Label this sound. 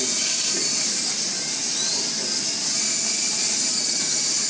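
robot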